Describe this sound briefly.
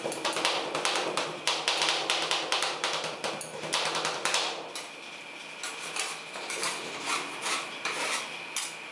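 Two metal spatulas chopping and scraping rolled-ice-cream mixture on a frozen steel cold plate.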